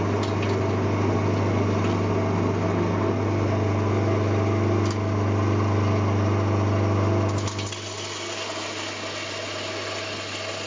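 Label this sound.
grain mill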